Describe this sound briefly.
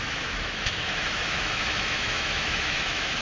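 Jump plane's engine and rushing air through the open door, with scattered knocks and rustles as skydivers shuffle toward the exit.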